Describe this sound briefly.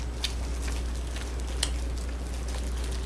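Chewing of sweet crispy fried chicken (dakgangjeong), with scattered sharp clicks and small crinkles from a disposable plastic glove handling the food, over a low steady hum.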